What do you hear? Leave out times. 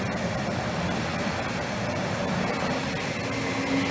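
Tper ETR 350 electric multiple unit running along the track and drawing away: a steady rumble of wheels on rails and running gear.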